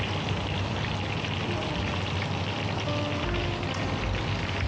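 Hot oil in a wide pan on the stove sizzling faintly and steadily, with a couple of faint clicks of a utensil in a glass bowl.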